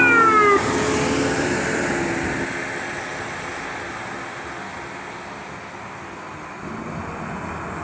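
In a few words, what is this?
fire engine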